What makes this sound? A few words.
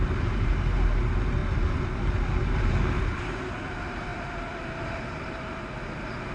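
wind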